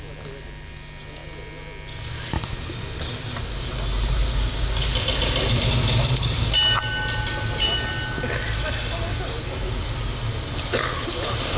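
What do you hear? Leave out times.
Sludge/doom metal band's amplified, distorted guitars building a loud, swelling drone.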